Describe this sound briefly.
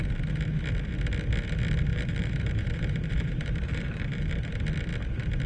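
Cabin noise inside a Ryanair Boeing 737-800 on landing approach with its flaps extended.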